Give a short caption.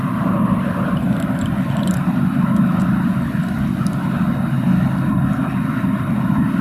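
Steady drone of an engine running, a low hum that holds an even pitch, with slight swells in loudness.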